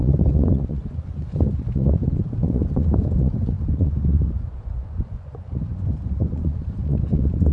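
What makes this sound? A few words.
wind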